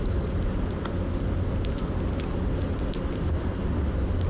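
Scattered sharp clicks of Eurasian tree sparrows pecking seed off a wooden board, over a steady low rumble.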